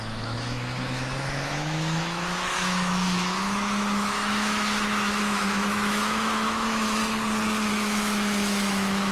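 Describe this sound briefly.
Case IH pro stock pulling tractor's diesel engine at full load, pulling the weight sled.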